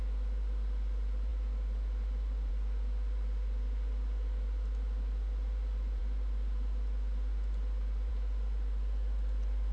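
A steady low hum with a faint hiss over it. It stays unchanged throughout, with no other sounds.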